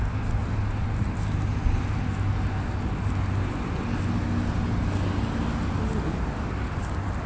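Steady hum of road traffic on a multi-lane road alongside, with wind on the microphone.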